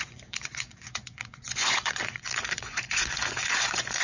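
Foil wrapper of a Panini Illusions football card pack crinkling and tearing as it is pulled open by hand, loudest about two seconds in and again near the end.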